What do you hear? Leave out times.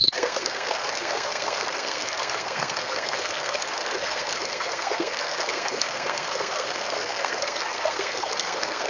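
Steady rushing sound of running water.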